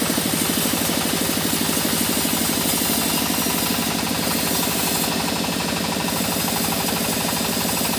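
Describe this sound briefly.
Band sawmill ripping a mahogany log: the blade and its drive run steadily with a loud, dense cutting noise.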